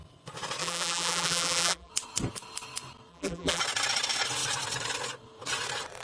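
Wire whisk beating a chocolate mixture in a saucepan: fast scraping in several stretches, with a few sharp clicks between.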